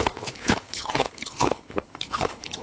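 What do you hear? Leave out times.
Ice being bitten and chewed close to the microphone: a dense, irregular run of hard crunches, one after another.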